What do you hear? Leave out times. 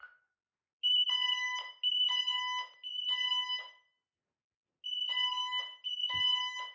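Security alarm keypad sounding a fire alarm in the temporal-three pattern: three high beeps, a pause, repeating.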